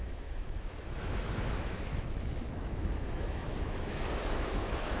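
Surf breaking and washing up the beach, with a wind of about 20 mph rumbling on the microphone. The rush of the surf swells about a second in and stays up.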